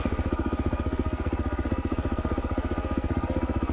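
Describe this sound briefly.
Dirt bike engine idling steadily close by.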